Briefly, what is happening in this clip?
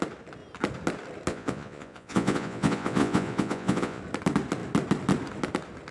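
Fireworks display.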